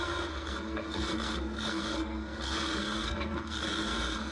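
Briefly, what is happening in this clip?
Demolition derby truck's engine heard from inside the cab, running loud through open exhaust pipes that stand straight up through the hood, its pitch rising and falling as it is revved.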